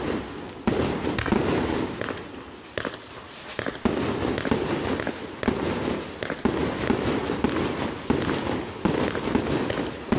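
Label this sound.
firework cake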